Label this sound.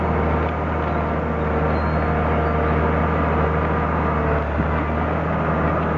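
engine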